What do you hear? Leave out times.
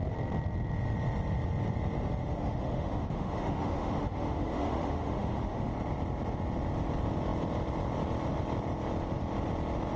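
A motor vehicle's engine running with road noise while driving: a steady, loud rumble.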